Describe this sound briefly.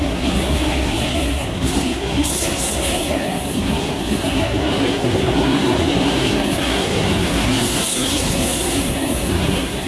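A freight train of autorack cars rolling past close by: a steady heavy rumble of steel wheels on rail, with scattered clicks and knocks.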